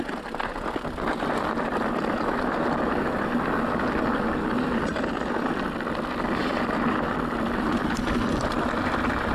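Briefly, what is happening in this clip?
Mountain bike rolling along a dirt trail.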